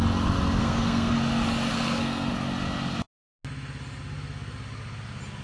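A vehicle engine running steadily; it cuts off abruptly a little over halfway through, and after a brief silence a lower, pulsing engine hum carries on.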